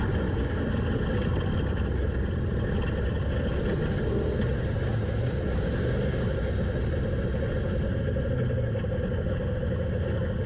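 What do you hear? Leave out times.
Dirt-track street stock race car's V8 engine at racing speed, heard from inside the cockpit, its pitch rising and falling through the turns.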